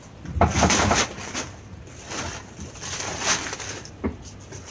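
Thin clear plastic wrapping crinkling and rustling in irregular bursts as it is pulled open and handled, with a short click near the end.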